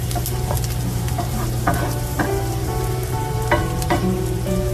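Chopped onion and garlic sizzling in butter and oil in a frying pan, stirred with a wooden spoon. The spoon scrapes through them and gives a few light knocks against the pan.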